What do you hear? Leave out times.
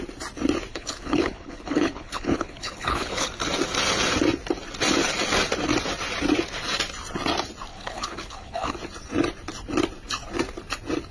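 Crushed ice being chewed.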